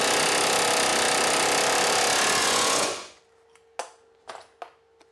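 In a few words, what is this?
air hammer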